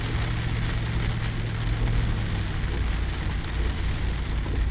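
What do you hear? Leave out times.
Pickup truck driving a wet dirt road, heard from inside the cab: a steady rush of tyres and rain with a low engine hum that swells and fades.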